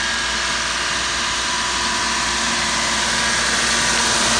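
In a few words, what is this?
truck engine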